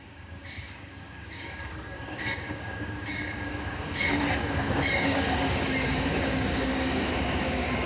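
Amtrak diesel passenger train approaching and passing close alongside the platform. It grows steadily louder until the locomotive goes by about three and a half seconds in, then gives a steady engine hum over the rumble of the cars on the rails. A short ringing stroke repeats about once a second while it approaches.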